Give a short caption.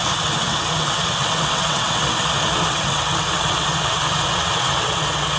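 Crawler bulldozer's diesel engine running steadily as it pushes earth, mixed with a working excavator. A high whine sits over the engine and rises a little in pitch late on.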